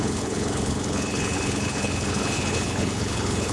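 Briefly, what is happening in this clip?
Bus diesel engine idling with a rattle, heard from inside the passenger saloon.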